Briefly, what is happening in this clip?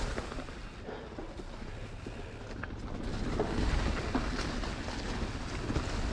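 Mountain bike riding fast down a leaf-covered dirt trail: tyres rolling and crackling over dry leaves, wind rushing on the microphone, and the bike clattering over bumps.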